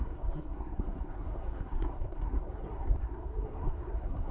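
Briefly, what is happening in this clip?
Wind buffeting the microphone of a bike-mounted camera on a road bike riding at speed, a steady low rumble, with the rushing noise of tyres on the wet road.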